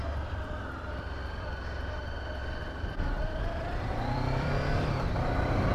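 2015 Honda CB500X's parallel-twin engine running as the motorcycle pulls away, its pitch rising about four seconds in as it picks up speed.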